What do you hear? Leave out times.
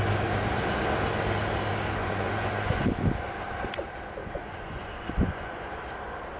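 A DR1A diesel multiple unit passing at speed.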